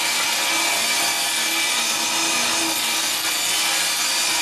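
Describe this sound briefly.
Table saw ripping a long sheet of OSB lengthwise: a steady, loud whine of the blade cutting through the board.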